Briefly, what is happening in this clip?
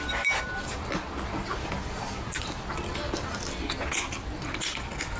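Wooden chopsticks clicking and scraping against a ceramic bowl as the last bits of food are picked out, in irregular short taps, a few of them louder.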